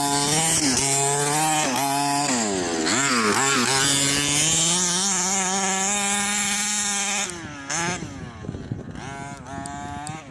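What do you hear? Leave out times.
HPI Baja 5B RC buggy's small two-stroke gasoline engine, revving up and easing off over and over in long rising and falling whines as it is driven over dirt.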